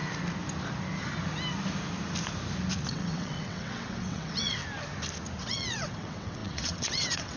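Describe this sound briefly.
A young kitten meowing.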